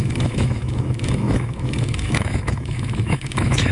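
Speedboat running at speed: a steady low rumble with wind and water rush.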